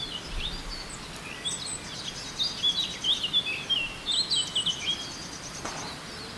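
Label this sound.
songbird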